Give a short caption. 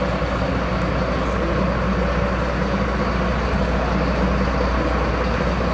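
Fire engine's engine idling, a steady low rumble with an even hiss over it that does not change.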